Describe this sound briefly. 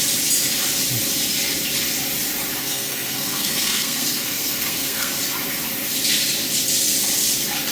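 Steady hiss of running water, swelling slightly now and then, with a few faint clicks.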